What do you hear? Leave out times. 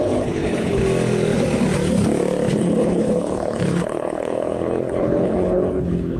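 Coleman CT100U mini bike with a 212 cc Hemi single-cylinder engine and aftermarket exhaust passing at speed.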